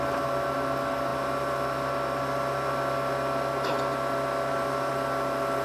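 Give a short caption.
Case 580C backhoe's engine running steadily with a whine, heard from inside the cab while the backhoe boom is worked.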